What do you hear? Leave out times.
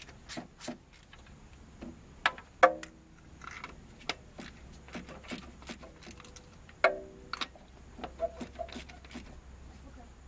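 Ratchet wrench clicking and a socket and extension clinking on metal as spark plugs are loosened and pulled from a 2.4 four-cylinder engine head. There are irregular clicks throughout and a few sharp clinks that ring briefly.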